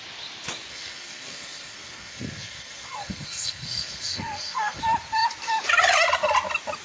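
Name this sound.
turkey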